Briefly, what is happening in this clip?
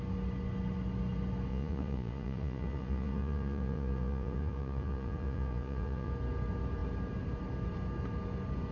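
Cabin noise inside a CRJ-900 regional jet slowing after landing. Its rear-mounted GE CF34 turbofans make a steady hum with several whining tones over a low rumble.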